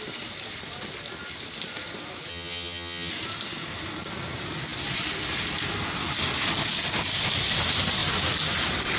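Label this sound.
rain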